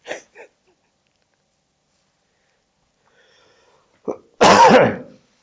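A man sneezes once into a handkerchief about four and a half seconds in: a short catch of breath, then one loud burst that fades within about half a second.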